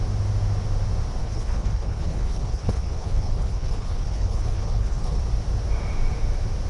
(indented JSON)
{
  "title": "Ascolto il tuo cuore, città, I listen to your heart, city. Several chapters **SCROLL DOWN FOR ALL RECORDINGS** - Terrace August 10th afternoon in the time of COVID19 Soundscape",
  "date": "2020-08-10 14:41:00",
  "description": "\"Terrace August 10th afternoon in the time of COVID19\" Soundscape\nChapter CXXIV of Ascolto il tuo cuore, città. I listen to your heart, city\nMonday, August 10th, 2020. Fixed position on an internal terrace at San Salvario district Turin five months after the first soundwalk (March 10th) during the night of closure by the law of all the public places due to the epidemic of COVID19.\nStart at 2:41 p.m. end at 3:12 p.m. duration of recording 30'49''",
  "latitude": "45.06",
  "longitude": "7.69",
  "altitude": "245",
  "timezone": "Europe/Rome"
}